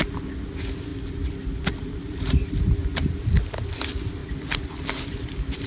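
Long-handled metal digging tool chopping down into soil: four sharp strikes roughly a second and a half apart, with softer scuffs of loosened dirt between them.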